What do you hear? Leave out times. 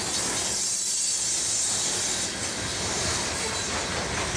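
A freight train's open-top hopper cars rolling past close by: steel wheels on the rails make a loud, continuous rumble and rattle, with a few brief dips in level.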